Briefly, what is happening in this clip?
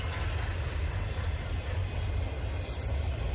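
Freight train rolling past: a steady low rumble of the cars on the rails, with brief high-pitched squeaks and clicks from the wheels scattered through it.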